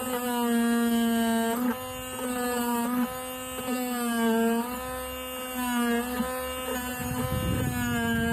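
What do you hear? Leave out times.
Parkside cordless oscillating multi-tool running with a flat scraper-type blade, stripping paint off a wooden board.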